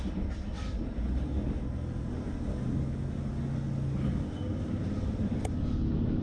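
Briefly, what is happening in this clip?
Cabin sound of a JR Hokkaido H100 diesel-electric railcar under way: a continuous diesel drone with rail noise and a few wheel clicks over rail joints.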